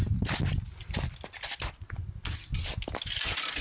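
Irregular faint clicks and rustling of pruning cuts being made as the top of a Honeycrisp apple tree is shortened.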